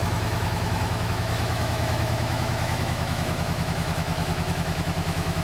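Honda CB500F's parallel-twin engine idling steadily, with an even, regular pulse.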